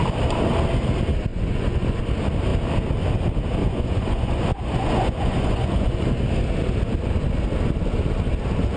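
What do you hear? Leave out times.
Car driven hard through an autocross course, heard from a camera on its outside flank: the engine rises and falls in pitch under steady heavy wind rumble on the microphone and tyre noise.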